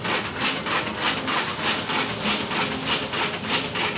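Newman's motor, Big Eureka, running with a steady, rhythmic rasping pulse about three to four times a second.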